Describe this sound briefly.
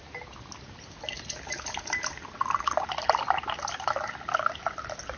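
A drink is poured from a black insulated flask into a glass cup.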